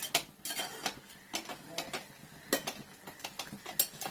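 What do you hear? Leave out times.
A metal ladle stirring rose apple pieces in jaggery syrup inside an open pressure cooker pan, scraping and knocking against the metal in a string of irregular clinks.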